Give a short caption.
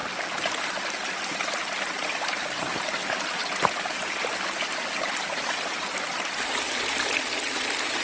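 A shallow, rocky creek running and trickling over stones in a steady rush of water.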